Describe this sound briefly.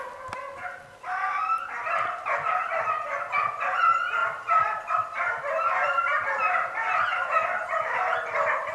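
A pack of beagles baying as they run a rabbit's trail, several voices overlapping without a break.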